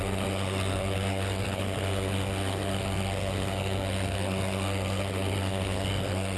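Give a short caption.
Paramotor engine and propeller running steadily in flight, a constant low drone with overtones at unchanging pitch, mixed with the rush of wind over the microphone.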